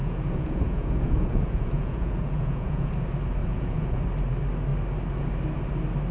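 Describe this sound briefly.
Steady low rumble of ship engines, the ferry's and the tugboat's working close alongside, over the wash of propeller-churned water.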